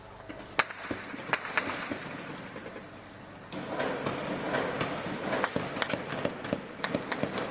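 Distant gunfire in a city: single sharp shots at irregular intervals, with a steady hiss in the background that grows louder about three and a half seconds in.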